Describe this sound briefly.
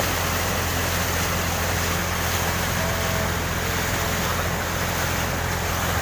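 Speedboat's Yamaha 40 hp outboard motor running steadily under way, with wind on the microphone and water rushing past the hull.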